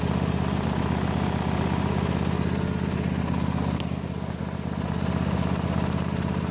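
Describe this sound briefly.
A Statesman riding mower's 20 hp Briggs & Stratton V-twin engine running just after a choked start-up, having sat unused for a while.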